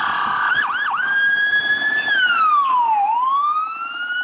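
Police car siren wailing: two quick chirps about a second in, then a long tone that sinks and slowly climbs back up.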